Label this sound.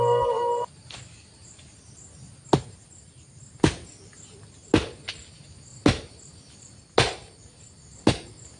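digging tool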